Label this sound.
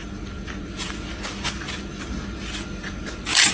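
shoe layers tearing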